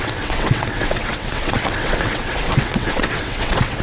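Footsteps of a person walking at a steady pace outdoors, short knocks about two a second over a steady low rumble.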